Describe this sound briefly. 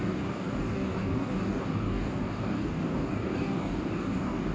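Oil sachet packing machine running continuously, a steady mechanical noise that holds an even level with no clear beat.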